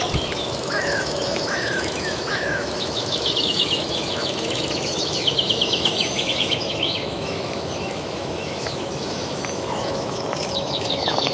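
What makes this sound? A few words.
bird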